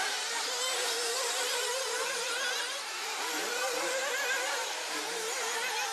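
Several small nitro engines of 1/8-scale RC off-road buggies racing at once, their high-pitched whine rising and falling as they throttle up and down.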